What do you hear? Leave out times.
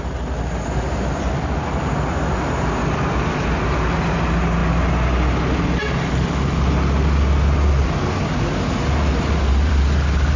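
Heavy diesel trucks passing close by on a busy road, their engines running with a deep steady drone over dense traffic noise.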